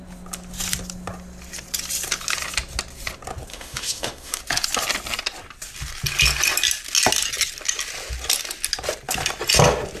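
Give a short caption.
Cardboard box, paper cards and a notebook being handled on a tabletop: rustling and crinkling paper with scattered taps and knocks as things are lifted out and set down.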